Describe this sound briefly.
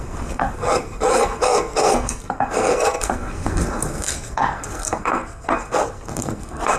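A sharp, shallow woodcarving gouge taking a run of short slicing cuts across the grain, each stroke a brief scraping shave as a thin curl of wood is pared off to level the background.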